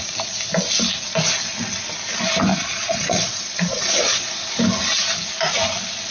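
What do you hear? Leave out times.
Wooden spatula scraping and tapping against a non-stick wok as chicken pieces and cauliflower florets are stirred, in irregular strokes, over a faint sizzle of frying.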